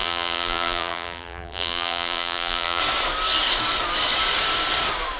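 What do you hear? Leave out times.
iRobot Roomba 570 robot vacuum cleaning carpet: its motors give a steady whirr with a high whine.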